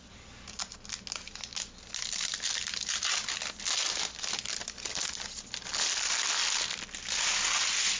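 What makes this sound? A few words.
foil wrapper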